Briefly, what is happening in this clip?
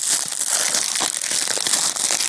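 Plastic shrink wrap on a Blu-ray case crinkling and tearing as fingers pick at it.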